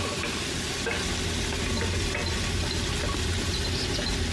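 Onion, garlic and celery sautéing with a low, steady sizzle in an enameled cast-iron pan while diced carrots are tipped in from a glass bowl. A few soft clicks of the vegetables landing can be heard.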